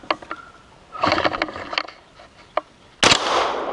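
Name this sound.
gunshot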